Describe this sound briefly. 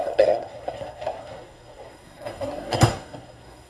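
Scattered knocks and clatter from household activity.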